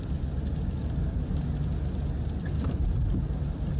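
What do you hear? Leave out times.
Toyota Corolla GLI's 1.6-litre engine and wet-road tyre noise heard from inside the cabin while driving in rain.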